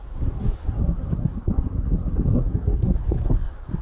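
Low, irregular rumbling and rustling noise on a clip-on microphone, starting a moment in and running unevenly throughout.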